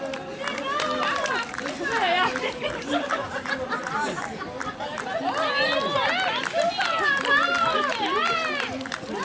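Several voices overlapping, many of them high-pitched, calling out and cheering on the runners as they come in, loudest in the second half.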